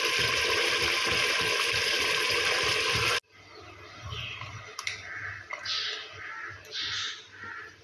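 Mutton korma gravy simmering hard in the pot: a loud, steady bubbling and sizzling hiss with irregular low pops. It cuts off abruptly about three seconds in, leaving quieter room sound with short, faint chirps.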